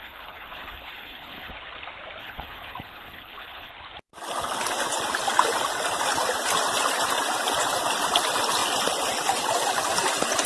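Shallow stream trickling over pebbles and stones. About a third of the way in the sound drops out for an instant and comes back louder and brighter.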